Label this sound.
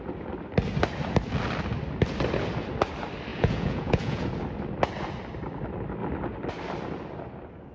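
fireworks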